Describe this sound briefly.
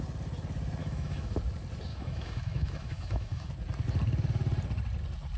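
Corrugated galvanized steel roofing sheets clattering and flexing as they are handled.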